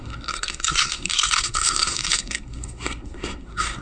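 A folded Lay's Classic potato chip being bitten and chewed close to a microphone. It gives a dense burst of crackly crunching from about half a second in for nearly two seconds, then sparser, softer chewing. The crunch is light and crisp, with "no resistance" in the chip.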